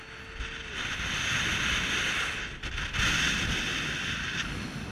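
Wind rushing over the microphone of a rider on a tall chain swing ride as the seats swing through the air at height. The rush swells about half a second in, dips briefly near the middle and eases off near the end.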